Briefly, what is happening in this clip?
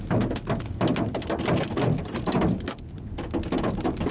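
Hail and heavy rain pelting a car's windshield and roof, heard from inside the cabin as a dense, continuous patter of rapid impacts.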